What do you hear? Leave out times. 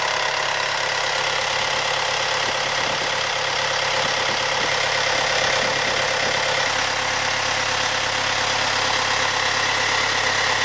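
Yanmar 4JH3-DTZAY four-cylinder turbodiesel marine engine running steadily at idle.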